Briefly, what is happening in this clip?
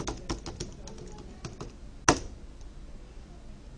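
Computer keyboard typing.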